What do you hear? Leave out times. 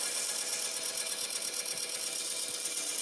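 A band saw runs and cuts through a curved piece of wood.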